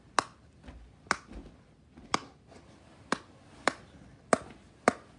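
Silicone pop-it fidget toy being popped bubble by bubble with the fingers: sharp single pops about every half second to a second, around nine in all.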